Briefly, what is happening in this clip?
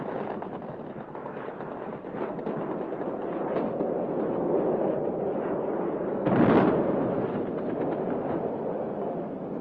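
Battle sounds of shelling and gunfire.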